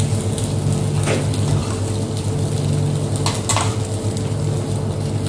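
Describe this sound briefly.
Hollowed tomato halves sizzling in a frying pan as an egg mixture is spooned into them, with scattered light clinks of a metal spoon against a ceramic bowl. A steady low hum runs underneath.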